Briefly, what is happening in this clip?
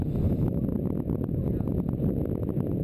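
Wind buffeting the microphone hard over the rush of water along a sailing yacht's hull as it drives through the waves at speed, a loud, steady low rumble with constant crackling.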